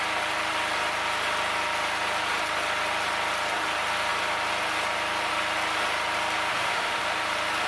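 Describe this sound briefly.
Multipro GG 3900 portable generator's engine running steadily under the load of an inverter stick welder, with the crackle of the welding arc over it.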